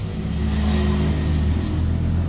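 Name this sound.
vehicle engine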